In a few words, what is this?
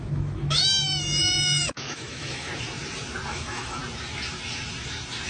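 cat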